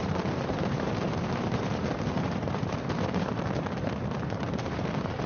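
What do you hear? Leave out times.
Large fireworks display: a dense, unbroken barrage of bangs and crackles from many shells bursting at once.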